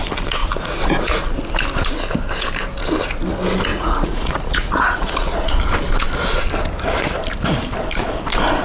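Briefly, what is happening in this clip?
Mouth sounds of two people eating rice and beef curry with their hands: wet chewing and lip smacks in a fast, irregular run of short clicks.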